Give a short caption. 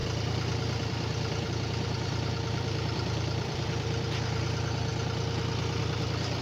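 John Deere tractor's diesel engine running steadily with a loud, even low hum while it pulls a seed drill across a field.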